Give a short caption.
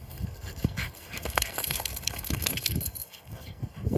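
Dogs playing at the edge of a pond, with a dog vocalising.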